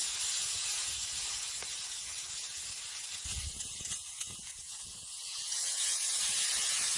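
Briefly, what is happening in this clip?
Tomahawk steak sizzling on a hot flat-top griddle, a steady hissing sear.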